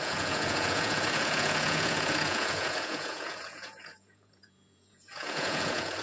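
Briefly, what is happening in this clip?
Sewing machine running for free-motion embroidery, satin-filling small triangles with thread.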